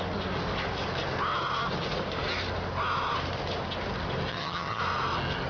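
Three harsh, croaking squawks from wading birds in a heron rookery, each about half a second long and spaced roughly a second and a half apart, over a steady low hum.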